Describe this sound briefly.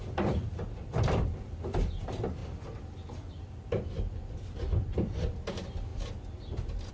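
Electrical cable being fed into a plywood wall cavity and worked through a panel seam, making irregular knocks, scrapes and rustles against the wood.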